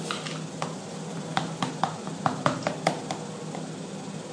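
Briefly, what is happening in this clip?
A plastic spoon stirring yogurt into cottage cheese in a plastic tub.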